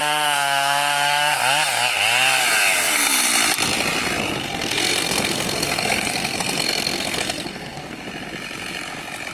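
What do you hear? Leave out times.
Husqvarna 572XP two-stroke chainsaw cutting through a thick maple log at full throttle, its engine note dipping and recovering as the chain bites and clears.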